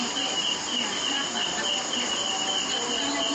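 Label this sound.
cricket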